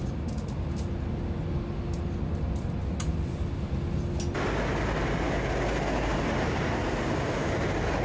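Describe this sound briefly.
Road noise heard from inside a moving vehicle: a low rumble with a steady hum.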